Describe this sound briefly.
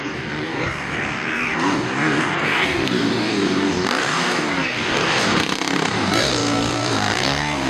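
Several motocross bikes racing on a dirt track, their engines repeatedly revving up and dropping back as they accelerate out of corners and over jumps, overlapping one another.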